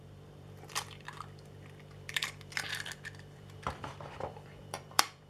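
Two eggs cracked and broken open over a glass mixing bowl of flour: a series of sharp taps and short shell crunches, several seconds apart.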